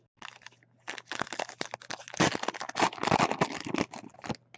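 Wrapper of a baseball card pack crinkling and crackling as it is torn open and the cards are handled. There are a few light rustles at first, then a dense run of crackles from about a second in that stops shortly before the end.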